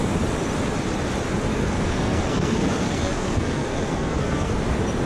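Whitewater rapids of the Beas River rushing around an inflatable raft: a steady, loud wash of water noise.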